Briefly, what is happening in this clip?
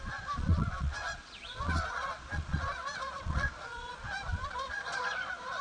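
A large flock of geese honking continuously as it flies overhead, many overlapping calls at once.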